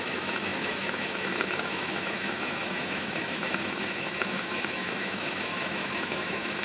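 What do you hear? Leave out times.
Steady, even hiss of dental surgery equipment while a contra-angle implant handpiece drives a dental implant into the jaw.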